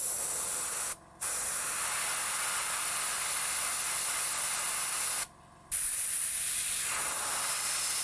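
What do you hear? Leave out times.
Airbrush spraying thinned paint in long, steady passes of spray noise.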